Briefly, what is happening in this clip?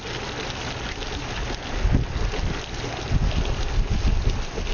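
Torrential rain pouring down in sheets, a loud, steady hiss of heavy rain on roofs and ground.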